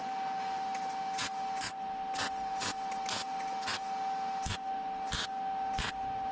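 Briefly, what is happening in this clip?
MIG welder tack-welding steel: a series of short crackling bursts as the corners are tacked.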